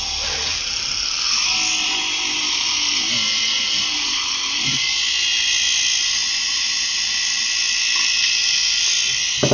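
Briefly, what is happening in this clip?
Homemade drill built from a 775 DC motor, running steadily with a high whine as its twist bit bores into a piece of wood.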